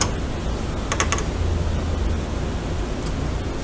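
A few light clicks from a mechanical keyboard switch being pressed, a couple at the start and a small cluster about a second in, over a steady low hum.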